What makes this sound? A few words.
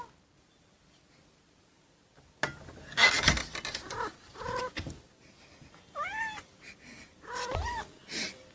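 cat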